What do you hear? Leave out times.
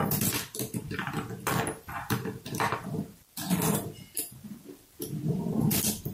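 K'nex plastic rods and connectors being handled and snapped together.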